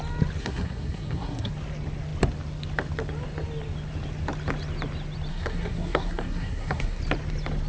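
Canoe paddling on calm water: irregular knocks and clicks of paddle strokes, one sharper knock about two seconds in, with short calls from birds and a steady low hum.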